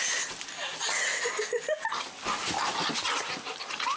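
Yellow Labrador puppy's rough play, with short high yips and whines mixed with scuffling on the bedding as it mouths a person's hands, and a woman laughing.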